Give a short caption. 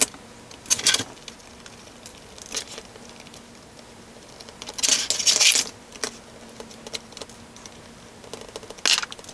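Scattered clicks, taps and scrapes of a Lenovo ThinkPad Z61t's display assembly being taken apart by hand: the plastic lid and the metal-framed LCD panel knocking and rubbing.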